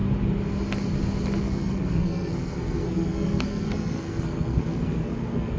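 An ATR 42's Pratt & Whitney Canada PW100-series turboprop engines and propellers droning steadily, heard inside the cabin as the aircraft rolls on the ground after landing. The strongest tone eases off about four seconds in.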